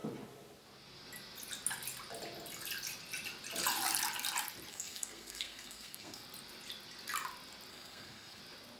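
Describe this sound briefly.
A pot and eggs being handled on a gas hob, with scattered knocks and clinks.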